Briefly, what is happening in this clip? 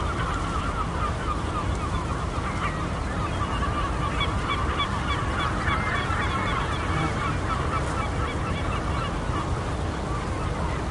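A large flock of geese calling continuously, a dense chorus of overlapping honks, over a steady low background rumble of wind or water on the Wadden Sea shore.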